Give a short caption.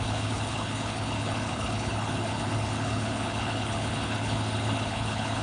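Caterpillar motor grader's diesel engine running steadily under load as it moves slowly with its blade down, grading a dirt road. A steady low drone with a thin high whine that wavers slightly above it.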